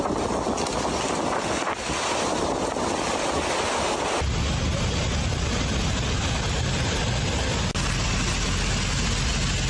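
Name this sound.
floodwater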